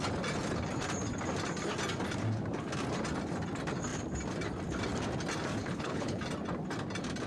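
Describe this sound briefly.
Horse-drawn cart rolling.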